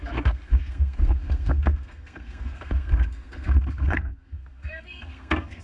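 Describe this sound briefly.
Pit-area noise: a steady low rumble of wind on the microphone, scattered knocks and clatter of handling close by, and people talking in the background.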